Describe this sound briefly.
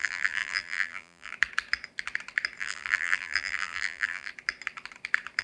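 Continuous fast typing on a Vortex VX64 Lite mechanical keyboard fitted with KTT Sea Salt linear switches.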